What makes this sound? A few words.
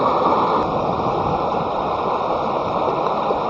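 river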